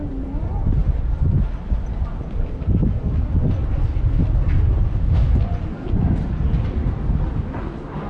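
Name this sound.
footsteps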